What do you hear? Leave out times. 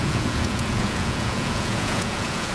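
Summer thunderstorm.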